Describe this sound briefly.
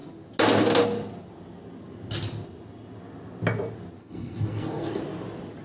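Kitchen dishes and utensils being handled: a few separate clatters and knocks as a cup and vessels are picked up and set down on the counter.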